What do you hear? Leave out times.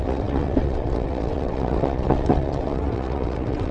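Double-stack intermodal container freight train rolling through a grade crossing, a steady rumble with irregular clicks and knocks from the wheels on the rails, heard from inside a stopped car.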